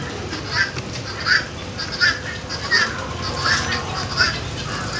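Aseel chickens in a pen giving short calls, repeated evenly about once every three-quarters of a second.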